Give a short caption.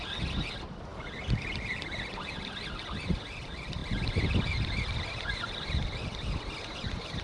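Wind buffeting the microphone in gusts, a rumble that swells and fades, over a steady high hiss.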